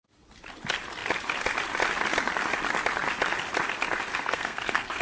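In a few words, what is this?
applause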